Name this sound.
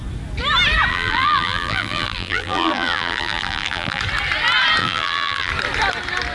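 voices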